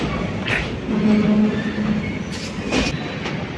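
Train crossing a steel truss railway bridge overhead: a continuous rolling rumble with irregular sharp clacks as the wheels pass over the rail joints.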